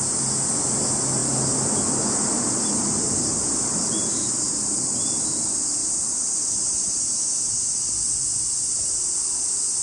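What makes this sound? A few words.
insects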